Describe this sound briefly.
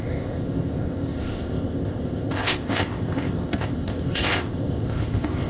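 Low steady room hum with a faint steady tone, broken by a few brief light clicks and rustles.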